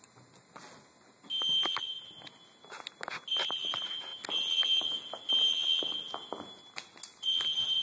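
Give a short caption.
Scattered clicks and knocks of a fire alarm pull station being handled.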